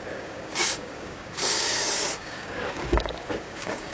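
Low-pressure Sigma aerosol spray paint can fired through a German Outline #4 cap: a short burst of hiss, then a longer hiss of under a second as the paint goes on as a dot and then a line.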